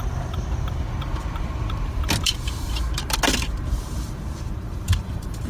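Car cabin noise: a low, steady engine and road rumble as the car rolls slowly through a parking lot, with two short, sharp rattles about two and three seconds in and a smaller click near the end.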